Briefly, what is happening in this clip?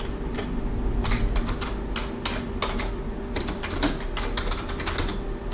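Typing on a computer keyboard.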